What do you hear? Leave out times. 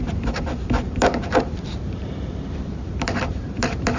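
Pen writing figures on a paper worksheet.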